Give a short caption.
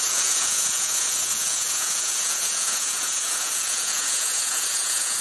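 Lidl Parkside PPSK 40 A1 plasma cutter cutting 4 mm steel at 32 amps.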